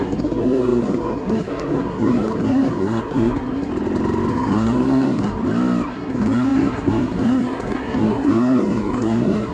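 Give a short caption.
Dirt bike engine being ridden hard, heard close up from a camera on the bike.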